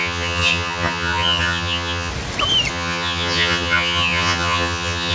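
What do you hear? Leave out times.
Young Silkie chickens peeping.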